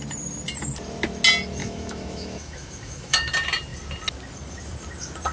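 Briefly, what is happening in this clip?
Light metallic clicks and clinks of small steel parts being handled and fitted on a motorcycle's rear brake linkage (brake rod and return spring), in scattered groups.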